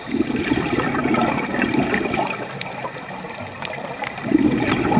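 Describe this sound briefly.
Scuba diver's exhaled bubbles from the regulator, heard underwater.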